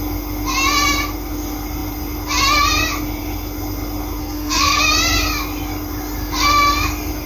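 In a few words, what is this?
animal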